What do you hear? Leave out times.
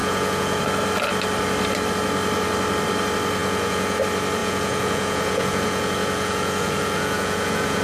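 Steady mechanical hum of an OCA vacuum laminator's pump running, with a few scattered clicks and knocks from handling.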